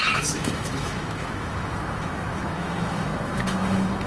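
A steel crucible and lifting shank clinking and clanking against each other and the drum furnace rim, with a few metallic strikes and a short ring in the first half second. A steady low hum runs underneath.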